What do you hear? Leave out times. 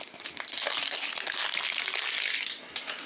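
Thin clear plastic wrapper crinkling and crackling as it is handled and pulled open to free a small plastic toy.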